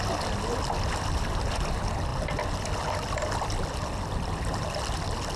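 Steady rush of water along the hull of a sailboat heeled under sail, with a low rumble underneath.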